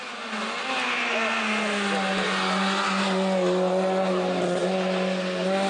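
A hatchback hillclimb race car's engine running at high revs as the car drives up the road and passes close by. The engine gets much louder about a second in and then holds a steady pitch.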